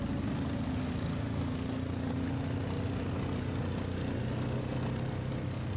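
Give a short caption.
ATV engines running under load.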